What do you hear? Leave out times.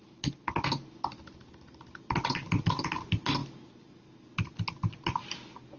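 Computer keyboard typing.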